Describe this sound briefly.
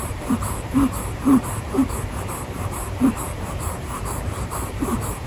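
Sleeping kitten snoring.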